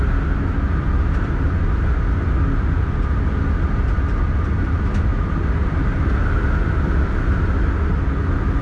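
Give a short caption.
Steady running noise of an X40 double-deck electric multiple unit, heard from the driver's cab: a deep, even rumble with a steady higher hum above it.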